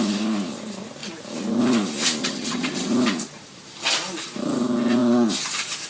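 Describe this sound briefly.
A small dog vocalizing in a series of drawn-out sounds, each rising and falling in pitch, with short pauses between: the 'talking' that some dogs do.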